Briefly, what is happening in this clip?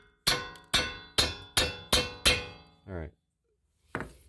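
Hammer tapping an Allen wrench seated in a rear brake caliper's hex-head guide pin bolt to drive the bolt tight.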